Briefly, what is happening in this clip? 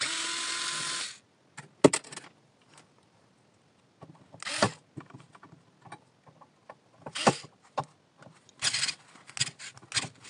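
Small cordless electric screwdriver unscrewing the screws of an electricity meter.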